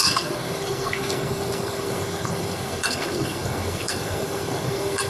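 Hand mixing marinated chicken pieces in a stainless steel bowl, with four sharp metallic clinks against the bowl: the loudest just after the start, then three about a second apart in the second half.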